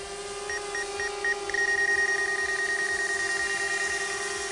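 DJI Mavic Air's propellers whining steadily in flight, with the DJI flight app's obstacle-warning beeps over it: a few quick high beeps about a second in, merging into one continuous high tone from about two seconds in as the drone closes on the tree.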